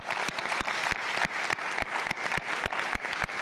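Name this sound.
audience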